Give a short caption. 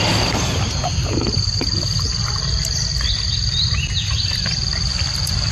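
Insects trilling in a high chorus that pulses on and off in short phrases, over a steady low rumble.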